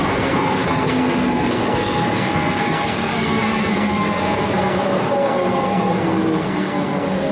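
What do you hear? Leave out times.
Siemens Nexas electric train coming in along the platform.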